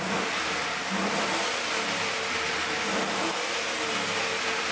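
The 6.0-litre LQ4 V8 of a 2003 Chevy Silverado 2500, revved up from idle and held high at around 5,000 rpm, then easing off near the end, heard from inside the cab. The engine revs up nice and responsive.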